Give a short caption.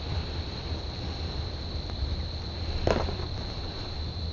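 Steady high-pitched chorus of insects in the grass, likely crickets.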